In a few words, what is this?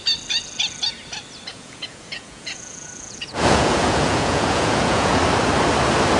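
river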